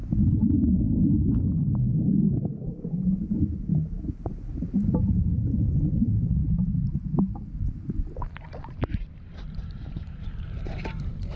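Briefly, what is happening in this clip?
Underwater breathing of a diver on a regulator.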